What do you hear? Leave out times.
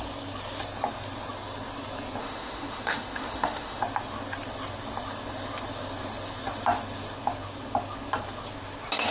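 Wooden spatula stirring melting sugar in a glass saucepan as it turns to caramel, in irregular clusters of light knocks and scrapes against the glass over a faint steady hiss.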